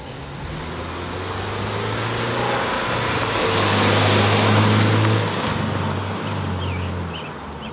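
Exhaust note of a 2011 Subaru Legacy 2.5i's 2.5-litre flat-four through dual Magnaflow mufflers as the car drives past: a low engine drone that grows louder as it approaches, is loudest about four and a half seconds in, then fades as it pulls away. Birds chirp near the end.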